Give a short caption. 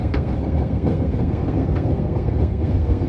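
Passenger train running, heard from inside the coach: a steady rumble of wheels on the rails with the clickety-clack of rail joints and small scattered ticks.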